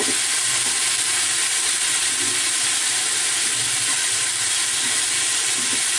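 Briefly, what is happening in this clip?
Diced potato and pointed gourd sizzling steadily in oil in a frying pan over a low flame, stirred and scraped with a wooden spatula.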